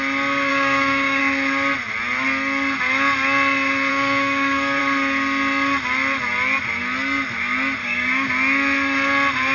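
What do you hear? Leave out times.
Arctic Cat ProClimb snowmobile engine working hard in deep powder.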